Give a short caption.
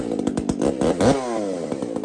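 Large two-stroke chainsaw fitted with an aftermarket Ripsaw muffler pipe, revved hard.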